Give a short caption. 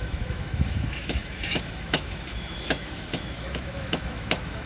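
Hammer tapping on steel.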